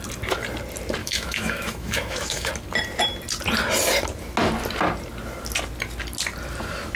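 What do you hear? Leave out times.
Close-miked eating of Korean pork-bone soup (gamja-tang): chewing and biting, with many short clicks of spoons and chopsticks against bowls throughout.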